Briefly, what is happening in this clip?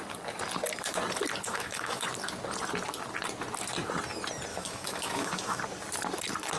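People eating ice cream bars on sticks: irregular quiet mouth clicks and smacks of biting and chewing.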